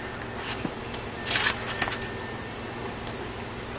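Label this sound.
book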